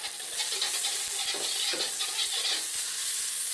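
Quinoa tacu tacu patty frying in oil in a wok: a steady sizzle, with a few short clatters about one and a half seconds in.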